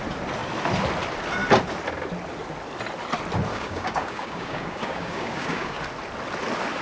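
Rough sea rushing and splashing along a sailboat's hull, with wind, and a sharp hit about one and a half seconds in.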